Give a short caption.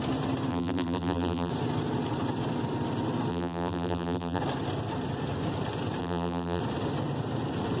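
Heavy truck's diesel engine running steadily, heard from inside the cab as the truck rolls slowly along a rutted dirt road.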